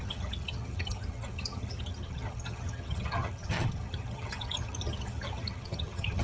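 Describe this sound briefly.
Acrylic paint poured from a small plastic cup, heard as faint scattered drips and small ticks over a low steady hum.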